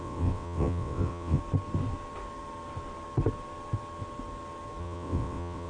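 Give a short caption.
Scattered low knocks and clicks of hands working a computer mouse and keyboard at a desk.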